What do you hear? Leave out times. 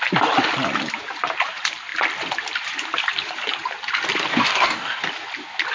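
Shallow creek water splashing and sloshing irregularly, with many small splashes as hands and feet move through it among the rocks while searching for freshwater crabs.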